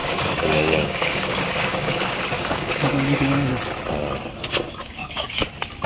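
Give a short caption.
Water pouring and trickling from a plastic jerrycan into a stainless-steel knapsack sprayer tank, filling it to mix with the herbicide already inside.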